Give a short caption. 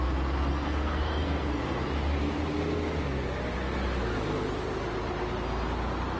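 Cummins LT10 diesel engine of a 1993 Leyland Olympian double-decker bus running on the road, heard from inside the saloon, with a low drone that steps up and down as engine speed changes.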